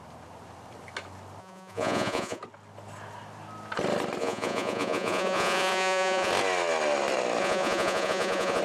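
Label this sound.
chainsaw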